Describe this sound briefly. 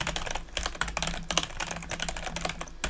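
Continuous typing on a computer keyboard, a dense, uneven stream of key clicks and clatter, picked up by a JLab Talk USB microphone in stereo mode beside the keyboard.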